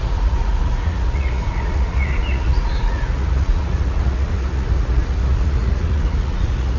cologne, stadtgarten, soundmap, kiesweg nahe bahndamm
stereofeldaufnahmen im september 07 mittags
project: klang raum garten/ sound in public spaces - in & outdoor nearfield recordings